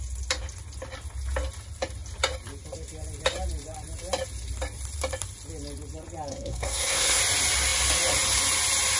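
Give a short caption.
Meat frying in oil in a metal wok, with a metal ladle clicking and scraping against the pan as it is stirred.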